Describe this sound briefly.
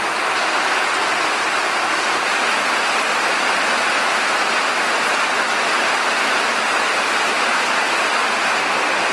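Rain falling steadily: a loud, even hiss that does not let up.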